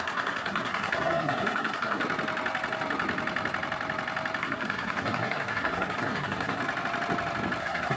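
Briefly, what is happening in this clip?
Single-cylinder diesel engine of a two-wheel power tiller running steadily with a knocking beat while it pulls a loaded trailer through deep mud.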